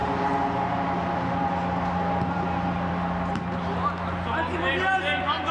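Football players shouting to each other across the pitch from about three and a half seconds in, over a steady low hum. A single sharp knock comes just before the shouting.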